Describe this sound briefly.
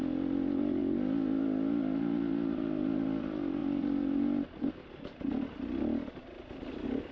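Off-road motorcycle engine running at steady, high revs under way, with clattering from the bike over rough ground.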